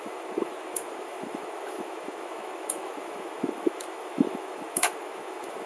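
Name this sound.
computer mouse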